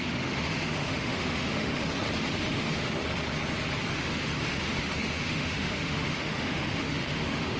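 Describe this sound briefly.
Steady road and wind noise from a Honda Civic driving on a snow-covered, wet road: an even hiss over a low rumble.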